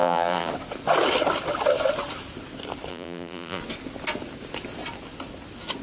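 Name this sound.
handling noise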